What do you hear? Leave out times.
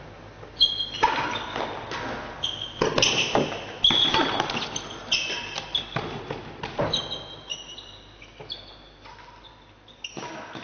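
Real tennis being played on an indoor court.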